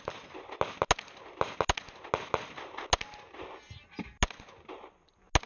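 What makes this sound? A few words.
pistol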